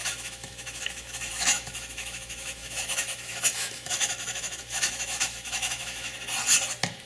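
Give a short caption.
Steel double-broad (BB) Bock fountain pen nib scratching across notebook paper in a string of short, irregular cursive strokes.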